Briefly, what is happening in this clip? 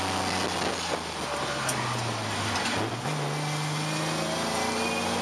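BMW E34 race car's engine under hard racing load, heard from inside the stripped cabin.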